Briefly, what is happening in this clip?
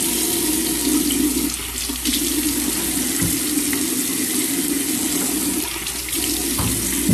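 Bathroom sink faucet running steadily into the basin, used for wetting the face before washing.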